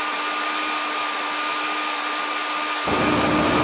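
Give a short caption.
Steady in-cabin noise of an AE86 with the air-conditioning blower running and the five-valve 4A-G engine idling.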